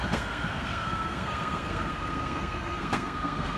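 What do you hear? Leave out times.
Class 150 diesel multiple units moving slowly over curved pointwork: low diesel engine rumble with a steady high-pitched wheel squeal from the curves and scattered clicks of wheels over rail joints.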